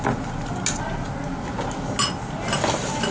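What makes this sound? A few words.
cutlery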